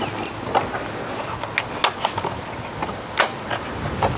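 Clips on the plastic air filter housing cover snapping open by hand: two sharp clicks about a second and a half apart, with a couple of fainter knocks before them.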